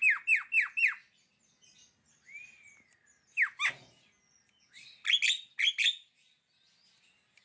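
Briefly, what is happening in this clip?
Female Javan myna (jalak kebo) calling in rapid runs of short repeated notes.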